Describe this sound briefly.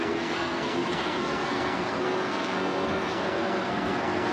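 Engines of a pack of dirt-track race trucks running at speed around the oval: a continuous loud drone whose pitch wavers up and down as the trucks go through the turns.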